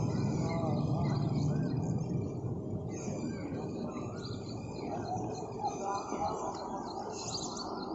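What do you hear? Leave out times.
Birds chirping and twittering over a faint, steady wash of background noise.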